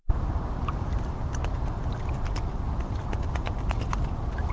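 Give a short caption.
Small splashes and ticks of water in a shallow drinking bowl, with many short ticks and light rustles from small animals at the bowl, over a trail camera's steady background hiss.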